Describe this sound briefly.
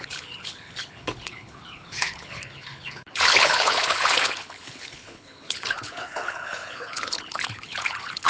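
Water splashing and trickling as a raw pork leg is washed and rubbed by hand in a metal bowl of water.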